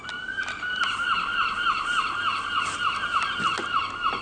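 An animal calling in a fast run of short, hooked, pitched notes, about five a second, with a few sharp clicks among them.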